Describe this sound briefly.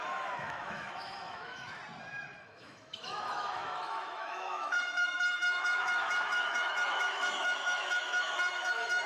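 Basketball game sound in an indoor arena: the ball bouncing on the court amid voices and hall noise.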